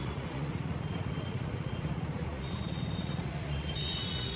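Motor traffic on a flooded street: a steady, fluttering engine rumble from scooters and motorcycles riding through the water. Thin high-pitched tones sound briefly about halfway and again near the end.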